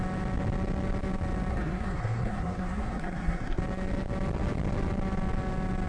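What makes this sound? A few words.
RC plane motor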